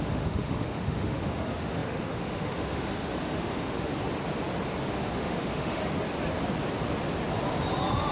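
Steady rain falling on a paved stone courtyard, heard as an even hiss over a heavy, flickering low rumble.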